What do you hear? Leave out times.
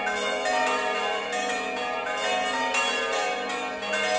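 A five-bell church concerto tuned in A-flat major (A♭3, B♭3, C4, D♭4, E♭4), electrically rung, sounding all together in full peal (plenum) for the festive noon Angelus.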